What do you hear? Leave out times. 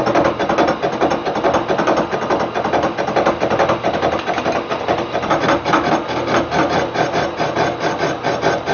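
A 3-inch, seven-insert face mill on a milling machine cutting across the flange face of a cast-iron Ford V10 exhaust manifold, taking a 30-thousandths facing pass. It makes a steady, fast rasping as the inserts strike the metal in quick succession.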